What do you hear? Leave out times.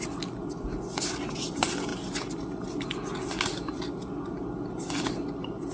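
Trading cards being slid and flipped in the hands, quiet papery swishes at irregular intervals over a steady low hum.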